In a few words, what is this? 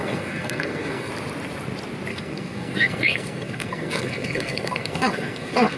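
duck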